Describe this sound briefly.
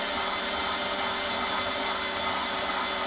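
Bosch IXO cordless screwdriver's small electric motor running steadily at full speed, driving a wood drill bit through the side of a thick plexiglas (acrylic) bowl.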